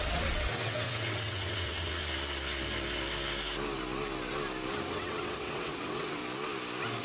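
Abrasive grinders working on a steel rail, a loud continuous grinding whose pitch wavers up and down as the rail weld is ground down.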